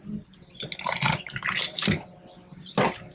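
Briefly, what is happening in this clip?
Wet squelching and squishing of raw fish flesh as hands pull at the gills and throat of a mahi mahi carcass, in short irregular smacks.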